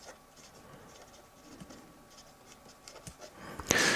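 A felt-tip marker writing on paper, heard as a few faint ticks and scratches in near silence.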